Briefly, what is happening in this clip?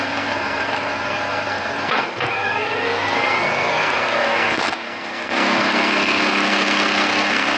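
Metal lathe spinning a Lucas motorcycle dynamo.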